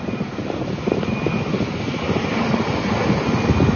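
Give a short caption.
Outdoor city street noise picked up by a phone's microphone while walking.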